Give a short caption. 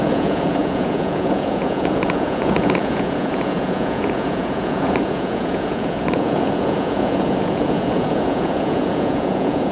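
Steady road and tyre noise with engine hum inside the cabin of a moving car, with a few faint ticks scattered through.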